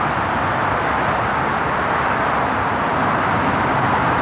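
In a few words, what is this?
ambient noise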